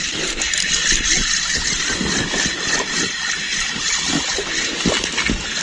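A fishing reel being cranked to bring in a hooked bass, the fish splashing at the surface near the end.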